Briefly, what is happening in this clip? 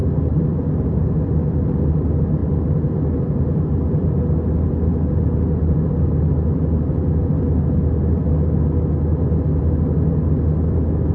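Steady cabin drone of an Airbus A319-100 in flight, heard from inside the cabin: engine and airflow noise, deep and unchanging.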